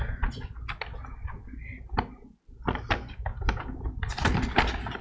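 A sheet of paper being unfolded and handled close to a lectern microphone: a run of faint crinkles and clicks, thickest in the second half.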